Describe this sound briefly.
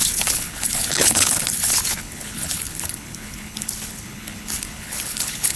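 Bicycle tyres squelching and crackling slowly through deep, rutted mud.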